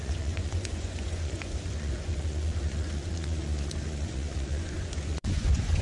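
Wind buffeting the microphone in a low steady rumble, with faint rain patter; the sound drops out briefly near the end.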